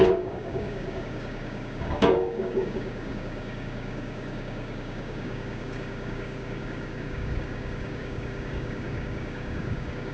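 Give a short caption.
Kubota U35 mini excavator's diesel engine idling steadily.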